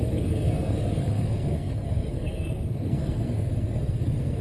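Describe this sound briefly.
Motorcycle engines running together in a group ride, a steady low rumble, with short horn toots now and then.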